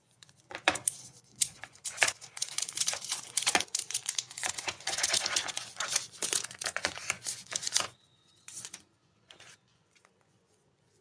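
A smartphone's cardboard box and plastic wrapping handled by hand: crinkling, rustling and sharp taps for about eight seconds, then a few lone clicks.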